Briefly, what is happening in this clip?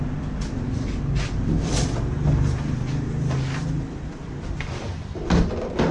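Plastic back cover of a Samsung TV being fitted and pressed into place: handling clatter with a series of sharp plastic knocks.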